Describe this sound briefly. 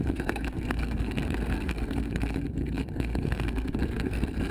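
Wind buffeting an action camera's microphone over the rumble of a hardtail mountain bike's tyres rolling fast on dirt singletrack: a loud, steady rush with small knocks from the rough ground.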